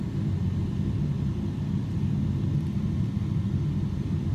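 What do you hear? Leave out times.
Steady low rumble inside an airliner cabin of the jet engines at idle, with the plane standing or creeping on the taxiway before takeoff. It is even and unchanging throughout.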